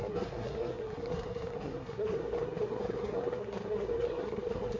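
Kiha 10 railbus running along the line, heard from on board: a steady engine drone with a constant humming tone over the low rumble of wheels on rail, growing slightly louder about two seconds in.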